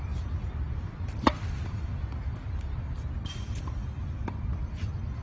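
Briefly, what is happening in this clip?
Tennis ball impacts on an outdoor court.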